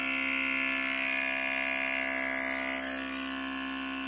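Electric vacuum pump running steadily while it degasses epoxy resin under a homemade vacuum lid: a constant hum with a high whine over it, easing slightly near the end.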